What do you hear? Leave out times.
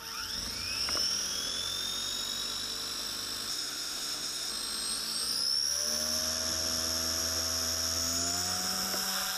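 Align T-Rex 150 DFC micro electric RC helicopter spooling up.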